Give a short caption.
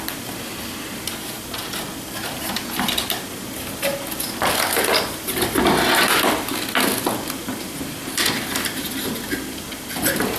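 A 3D-printed PLA large-format field camera being handled and unfolded.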